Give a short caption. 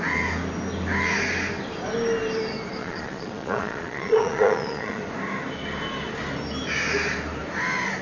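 Several birds calling and chirping over one another.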